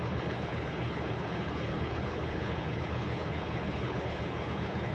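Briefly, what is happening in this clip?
A loud, steady mechanical drone that holds one even level throughout, with a dense hiss and faint steady tones and no strikes or changes.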